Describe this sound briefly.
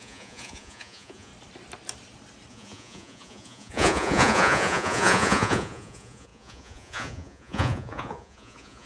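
Marbles and balls running down a wooden marble run as a string of separate rolling rushes and sharp clacks.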